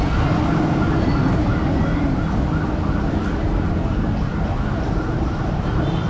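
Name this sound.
siren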